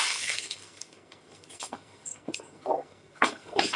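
A hand and forearm sweeping across a sheet of paper on a tabletop, a loud swish right at the start, then a few short crinkles and rustles of paper sheets being picked up and handled near the end.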